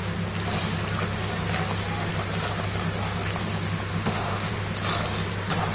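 Mysore pak mixture of gram flour, ghee and sugar syrup sizzling and bubbling in a pan as it is stirred with a wooden spatula, with faint scrapes now and then, over a steady low hum. The frothing ghee marks the last stage of cooking, when the mass is nearly done and starts to leave the sides of the pan.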